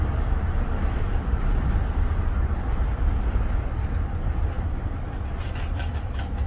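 Car driving slowly, heard from inside the cabin: a steady low engine and road rumble, with a few light clicks near the end.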